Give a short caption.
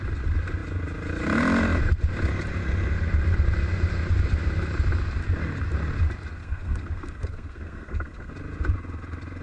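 Dirt bike engine running as it rides a gravel trail, heard from a helmet-mounted camera with a heavy low rumble.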